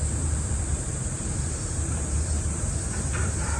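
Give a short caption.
Cicadas droning in a steady, high, continuous buzz over a low steady hum.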